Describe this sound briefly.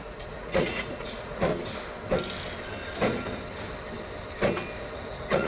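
Metal being struck over and over.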